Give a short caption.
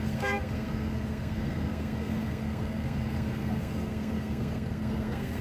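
Steady city street traffic with a constant engine hum.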